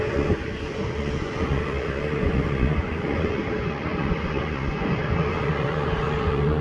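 Jet airliner engines running at an airport, a steady rumble with a constant whine.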